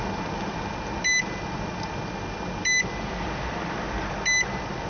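2008 Nissan Pathfinder's dashboard warning chime beeping three times, short single beeps about one and a half seconds apart, with the ignition switched on and the engine not running.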